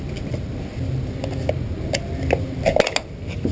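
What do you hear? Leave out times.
Plastic housing and parts of a Loona robot being handled and taken apart: scattered clicks, knocks and scrapes.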